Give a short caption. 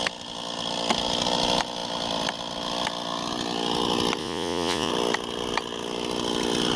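A chainsaw running.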